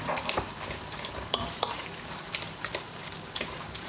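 A fork mashing boiled potatoes with hot cream and butter in a stainless steel bowl: wet squelching, with irregular sharp clicks and scrapes of the fork against the metal bowl.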